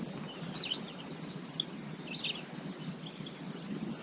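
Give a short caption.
Outdoor dawn ambience of birds chirping, short scattered calls throughout, over a steady thin high-pitched tone like an insect.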